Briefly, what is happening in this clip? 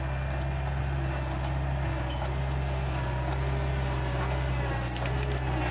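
Skid steer engine running steadily under load.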